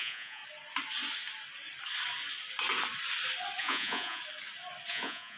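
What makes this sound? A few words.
stirring pan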